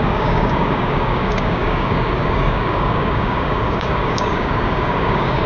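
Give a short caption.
Steady outdoor background noise with a faint steady hum, broken by a few small sharp clicks.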